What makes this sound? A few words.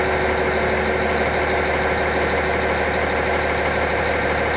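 truck engine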